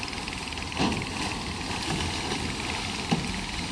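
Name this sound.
water splash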